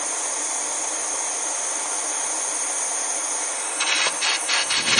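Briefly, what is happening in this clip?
Small handheld gas torch burning with a steady hiss while heating a brass tube for silver soldering.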